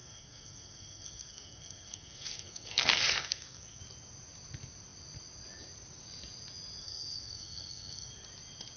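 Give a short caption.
Insects calling in a steady, high-pitched chorus.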